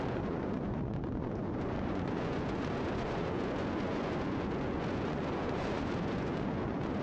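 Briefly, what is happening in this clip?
Wind buffeting the camera's microphone: a loud, steady rushing noise that covers everything else.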